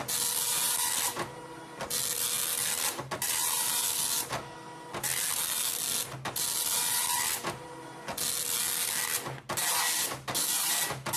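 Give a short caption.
Panasonic KX-P1180 dot matrix printer printing, its print head rasping across the paper in long passes with short pauses between lines.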